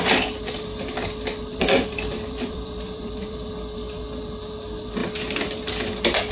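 Scattered clicks and taps of a clear plastic blister pack being handled and slid off a table, over a faint steady hum.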